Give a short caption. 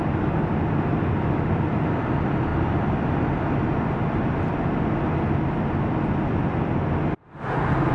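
Inside the cab of a Peterbilt 579 semi truck on the highway: a steady drone of engine and road noise.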